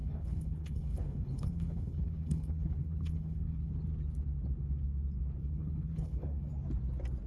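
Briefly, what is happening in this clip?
Jeep Cherokee XJ driving over a rough dirt trail, heard from inside the cab: a steady low engine and road drone with scattered clicks and jangling rattles as it bumps along.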